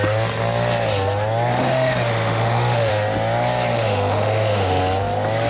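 Small engine running at high revs, a steady whine whose pitch wavers slowly up and down about once a second.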